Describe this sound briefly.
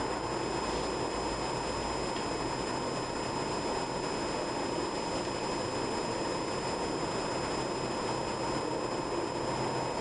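Steady rushing noise that holds at one level throughout, with a thin constant high whine over it.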